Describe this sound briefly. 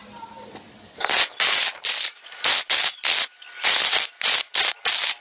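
Wire-feed welder arcing on steel square tubing in short crackling bursts.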